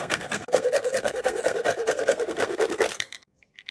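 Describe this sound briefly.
Work on PVC parts: a run of fast, rhythmic scraping strokes.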